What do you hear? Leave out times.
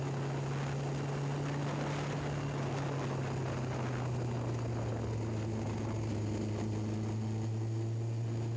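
Motorbike engine running on the move.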